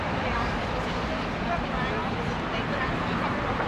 Belfast, UK - Belfast City Hall
Recording of pedestrians and little amount of vehicle traffic in the area. This is five days after the new Lockdown 2 in Belfast started.
21 October 2020, 19:42